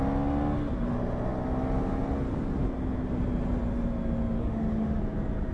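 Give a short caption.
KTM 390 Duke's single-cylinder engine pulling hard.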